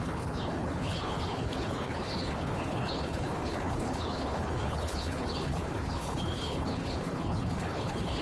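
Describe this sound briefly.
Small birds chirping in short, quickly repeated calls over a steady rustle of breeze through maple leaves.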